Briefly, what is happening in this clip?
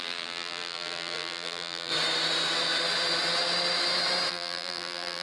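Syma X5C-1 quadcopter's four motors and propellers spinning at full throttle.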